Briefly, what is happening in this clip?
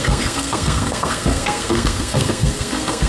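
Ginger, garlic, green chillies and cumin seeds sizzling in hot mustard oil while they are stirred, with a steady frying hiss and scattered clicks and scrapes of the spoon against the pan.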